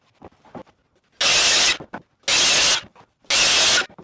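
Rhythmic rasping strokes of wood scraping on wood, about one a second, each lasting about half a second, starting about one and a half seconds in.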